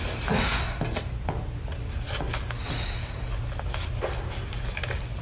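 Scattered light clicks and knocks of small objects being handled, with a louder rustle about half a second in, over a low steady hum.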